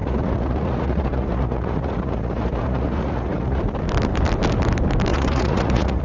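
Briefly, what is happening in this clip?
Strong wind buffeting the microphone over rough, breaking surf: a steady low rumble.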